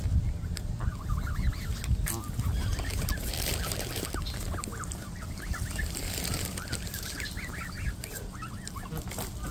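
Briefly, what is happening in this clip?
Canada geese feeding close by, giving clusters of short, rapid low calls.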